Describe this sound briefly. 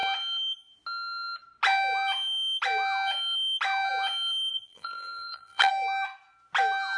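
Alarm siren of an ADT Safewatch Pro 3000 security system sounding.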